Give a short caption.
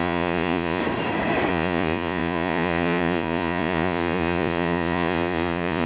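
Union Pacific coal train's cars rolling past on steel wheels, a steady loud rumble that does not let up.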